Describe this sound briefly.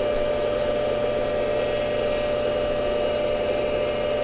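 Cincinnati tool and cutter grinder running with a steady hum while its wheel grinds the outside of a 5/16 end mill fed in a couple of thousandths.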